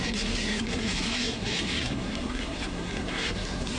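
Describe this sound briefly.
Close-miked chewing of a bite from a bread roll sandwich.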